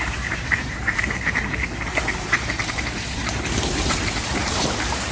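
A flock of mallard ducks quacking on a pond, with a quick run of short repeated calls in the first half.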